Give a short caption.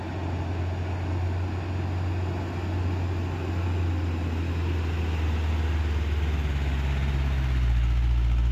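Diesel truck engines pulling slowly up a steep climb.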